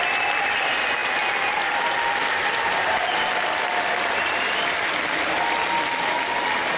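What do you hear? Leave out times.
Sustained applause from a large crowd clapping steadily in a big hall.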